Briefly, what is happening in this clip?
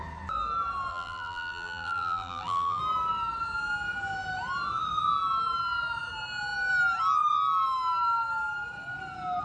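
Emergency vehicle sirens wailing.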